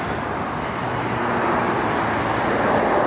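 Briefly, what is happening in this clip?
Road traffic noise from a passing vehicle: an even rushing sound that slowly grows louder.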